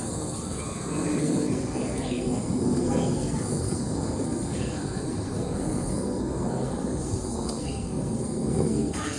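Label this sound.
insects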